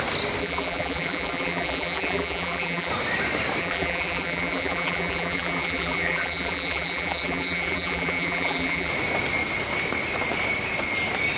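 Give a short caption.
Steady insect chorus of several continuous shrill tones.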